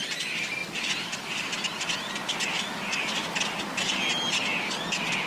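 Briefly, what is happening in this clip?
Large flock of small birds massing on and around power lines: a dense chatter of many overlapping chirps and calls.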